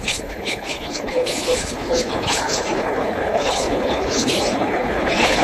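Minelab Equinox 800 metal detector giving three short beeps of one pitch close together about one and a half seconds in, as its coil is swept over a dug target hole. Scattered clicks and a background rush that grows louder run beneath.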